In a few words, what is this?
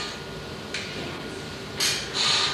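knocks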